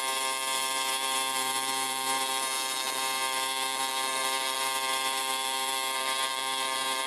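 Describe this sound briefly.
AC TIG welding arc from an inverter welder buzzing steadily while tack welding a 1954 Nash Healey cast aluminum cylinder head.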